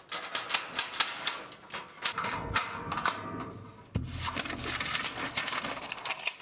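Rapid clicking and rattling of a metal school locker's latch being worked, then the locker opening, with a sharp knock about four seconds in.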